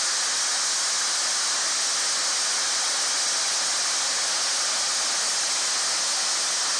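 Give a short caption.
Bulleid Merchant Navy class steam locomotive 35028 Clan Line blowing off steam in a loud, steady hiss.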